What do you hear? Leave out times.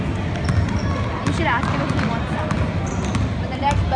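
Gym sounds during a youth basketball game: spectators' voices and shouts over a basketball bouncing on the hardwood floor.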